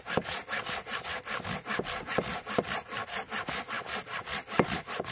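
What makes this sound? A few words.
hand saw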